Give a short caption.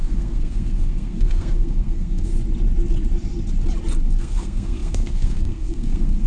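Airliner cabin noise as the jet rolls on the ground after landing.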